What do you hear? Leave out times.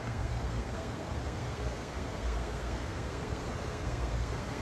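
Steady rush of water from a FlowRider double-jet sheet-wave machine, a thin sheet of water pumped up and over the padded riding surface, with a low rumble underneath.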